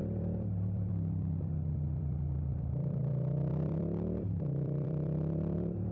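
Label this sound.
motorcycle engine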